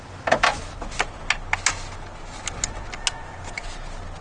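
Metal socket and ratchet clicking and clinking irregularly as they are fitted onto a small bolt on a purge valve; the sharpest click comes about one and a half seconds in.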